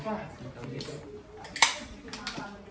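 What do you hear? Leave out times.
Chatter around a dining table.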